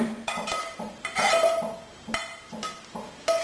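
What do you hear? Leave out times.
A slotted spatula scraping and knocking against a frying pan while cooked guanciale is scraped out into a bowl of eggs.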